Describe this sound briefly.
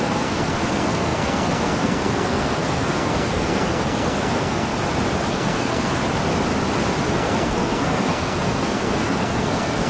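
Small waterfall and mountain stream rushing over boulders: a steady, unbroken rush of water.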